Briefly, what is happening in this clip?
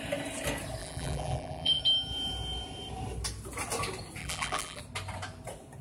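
Reverse vending machine taking in plastic bottles.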